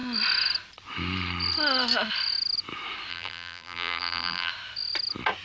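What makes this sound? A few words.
cricket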